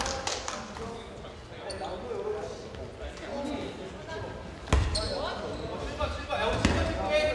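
A basketball bouncing on a hardwood gym floor a few times, the sharpest bounce about four and a half seconds in, with players' voices calling in the echoing hall.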